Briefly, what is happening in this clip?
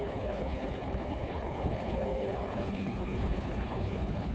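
Sotetsu 9000-series electric commuter train running past at close range: a steady rumble of wheels on rail, with clattering over the rail joints and a faint whining tone.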